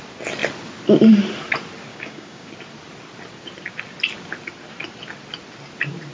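A child chewing a bite of sausage with closed-mouth chewing, small mouth clicks and smacks every half second or so. A short hum comes from her about half a second in.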